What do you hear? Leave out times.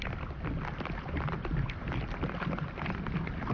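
Heavy rain pattering on a lake surface and water sloshing against a camera held at the waterline, with a dense run of sharp drop hits and a low rumble throughout.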